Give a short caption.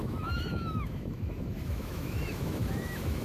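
Wind buffeting the microphone over the wash of small waves breaking in shallow sea water, a steady low rumble throughout. A few faint voices call out briefly from people in the water.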